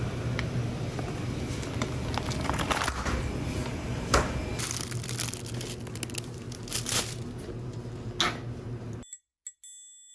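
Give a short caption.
Supermarket ambience with a steady low hum and the crinkle and clicks of plastic food packs being handled.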